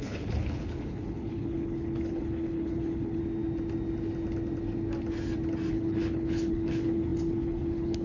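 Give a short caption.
Airbus A330-300 jet engines heard from the cabin beside the wing: a steady low rumble at taxi power.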